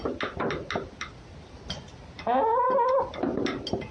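A domestic cat gives one drawn-out meow of under a second, a little past halfway through, among scattered light clicks and taps.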